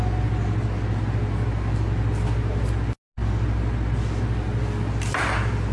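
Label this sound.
hum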